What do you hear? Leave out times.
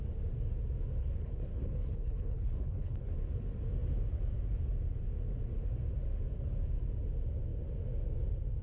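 A car driving: a steady low rumble of road, wind and engine noise.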